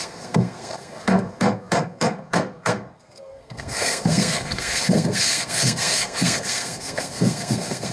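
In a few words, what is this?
wood knocking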